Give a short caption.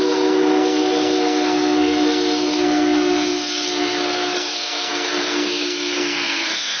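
Steam locomotive whistle blowing one long, loud chord of several tones together.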